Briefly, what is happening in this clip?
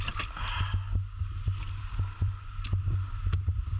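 Muffled underwater rumble through a submerged camera's waterproof housing.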